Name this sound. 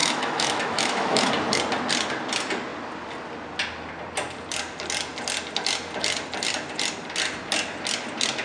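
ratchet wrench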